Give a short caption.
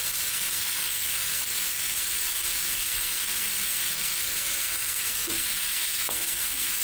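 Ground spice paste sizzling in hot oil in a wok, a steady high hiss as it is sautéed until fragrant.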